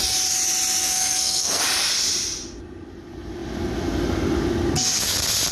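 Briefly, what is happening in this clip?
CUT-50DP air plasma cutter cutting metal: the loud, steady hiss of the plasma arc and its air stream.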